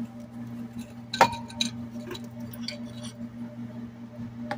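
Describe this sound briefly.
A few faint clinks and knocks from a ceiling light fixture with glass shades being handled as it is lowered, over a low steady hum.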